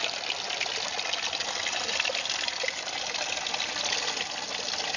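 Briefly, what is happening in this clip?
Water pouring from the pipe spouts of a stone spring fountain into a water-filled stone trough: a steady splashing gush.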